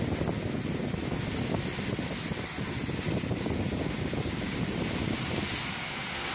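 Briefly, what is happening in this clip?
SYY-350 industrial crate-washing machine running.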